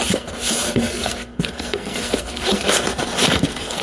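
Cardboard box being opened and handled on a metal workbench, with scattered rustles of cardboard and light knocks; the sharpest knock comes about a second in.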